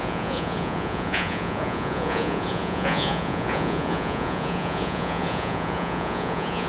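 Birds chirping, with short high calls scattered through, over a steady background hiss and faint low hum.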